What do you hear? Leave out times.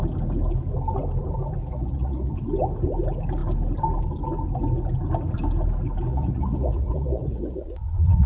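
Water sound from the soundtrack of underwater footage.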